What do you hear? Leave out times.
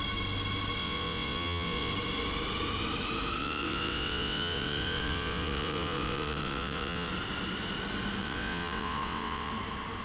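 Madrid Metro electric train pulling out of the station and accelerating away. Its motors give a whine of several tones that climbs in pitch over a building rumble of wheels on rail. The noise is loudest as the cars pass and dies away as the train leaves.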